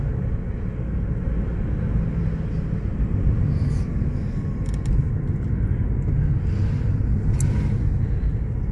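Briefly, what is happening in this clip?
Steady low rumble of a car driving, heard inside the cabin: engine and road noise.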